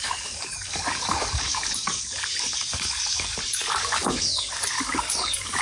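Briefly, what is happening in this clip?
A hooked wallago catfish thrashing and splashing at the water's surface as it is played on a spinning rod.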